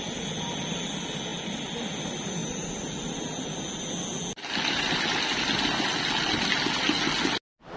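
Steady rush of a rocky mountain river's flowing water, louder and brighter after a cut a little past halfway, with a brief dropout near the end.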